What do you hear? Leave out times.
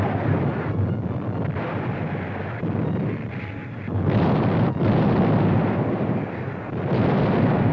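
Artillery fire and shell explosions on an old newsreel soundtrack.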